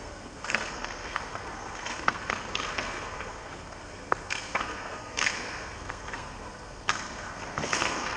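Sharp cracks of hockey sticks on pucks and of pucks hitting the goalie or the boards, about a dozen scattered through, between scrapes of skate blades on the ice. The cracks echo briefly in the rink.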